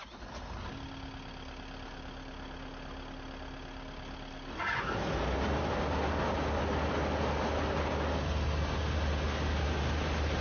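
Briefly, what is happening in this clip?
Iseki Japan 6123 combine harvester's diesel engine running steadily close by. A quieter steady hum first.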